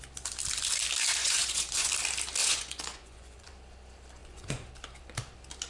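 Plastic foil trading-card pack wrapper crinkling and tearing as a pack is opened by hand, in rustly bursts that are loudest about a second in and die down after the halfway point; two short taps near the end.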